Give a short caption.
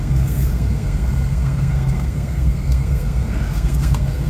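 A steady low rumble of background noise, with faint, scattered paper rustles and light taps as the pages of a CD digipack's booklet are turned and the case is handled.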